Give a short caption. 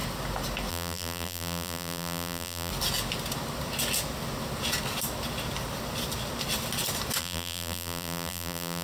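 A sheet of origami paper being folded and creased by hand.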